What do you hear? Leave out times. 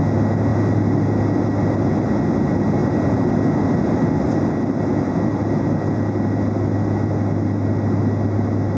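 Steady cabin noise inside a Dassault Falcon 2000LX business jet cruising at about Mach 0.80: an even rush of airflow over the fuselage with a low engine drone and a faint thin whine held on one pitch.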